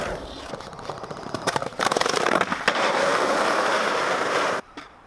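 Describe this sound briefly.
Skateboard wheels rolling over smooth stone paving, with several sharp clacks of the board popping and landing.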